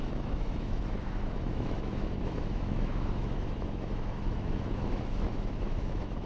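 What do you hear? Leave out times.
2009 Harley-Davidson Sportster 1200 Low's air-cooled V-twin running steadily at cruising speed, mixed with wind and road noise on the camera microphone.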